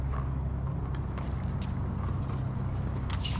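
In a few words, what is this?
hum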